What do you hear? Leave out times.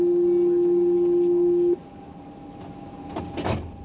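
Alstom Citadis 302 tram departing a station.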